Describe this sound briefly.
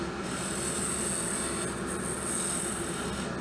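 Wood lathe running with a steady motor hum while a turning tool cuts a wooden slimline pen blank spinning between centers.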